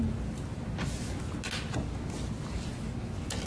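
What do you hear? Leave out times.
Paper being handled close to a desk microphone.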